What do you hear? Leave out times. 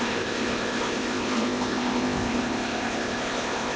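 Robot vacuum cleaner running with a steady motor hum and whir.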